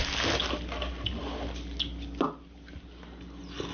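Hot chocolate being slurped in sips from mugs, with one sharp click about two and a half seconds in.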